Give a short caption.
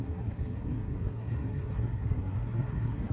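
New York City subway train giving a steady low rumble.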